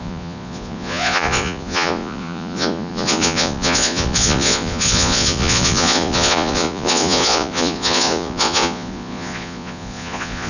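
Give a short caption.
Ratchet tie-down strap being worked to strap a trike's wheel down: rapid ratchet clicks in repeated bursts.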